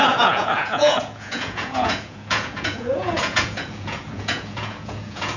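A heavy black points lever in a mechanical signal-box lever frame being hauled over, giving a string of irregular clicks and clanks from the lever, its catch and the frame.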